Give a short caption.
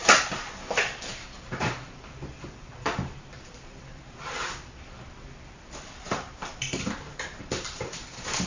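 Hands handling a hockey card box and its cards: scattered crinkles and sharp clicks of cardboard and card stock.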